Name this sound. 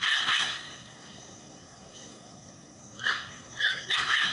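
parrot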